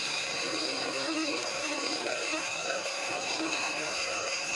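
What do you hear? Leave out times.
Wood lathe running with a steady hum while a hand-held turning tool cuts the spinning spindle blank of a letter-opener handle. The cutting makes three passes of a high-pitched whine.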